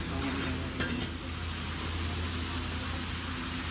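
Fish frying in a large pan of oil, a steady sizzle, over a steady low hum, with a light clink of utensils about a second in.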